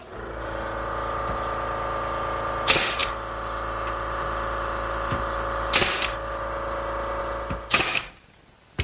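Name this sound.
nail gun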